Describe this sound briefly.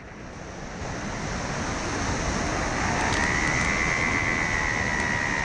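Wind rushing over the microphone of an AXN Floater Jet's onboard camera as the electric RC plane flies.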